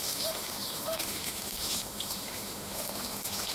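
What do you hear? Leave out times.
Light beer trickling in a thin, faint stream from a glass jar onto layered raw vegetables in a cast-iron kazan.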